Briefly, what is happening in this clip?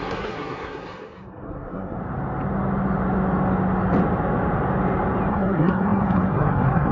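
Diesel locomotive of DR class 120 running steadily, its Kolomna 14D40 two-stroke V12 diesel engine throbbing.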